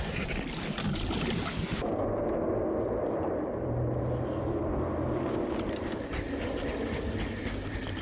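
River current rushing past a small inflatable boat, with wind buffeting the microphone and a few light handling knocks. The sound changes abruptly about one and a half seconds in to a fuller, lower rush of water.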